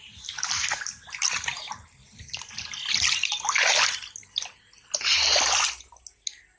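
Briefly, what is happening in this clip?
Muddy water splashing and sloshing in a string of short bursts as hands grope and scoop through a shallow flooded field.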